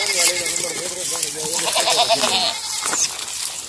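A goat bleating in one long, quavering call that lasts about two and a half seconds and ends before the last second.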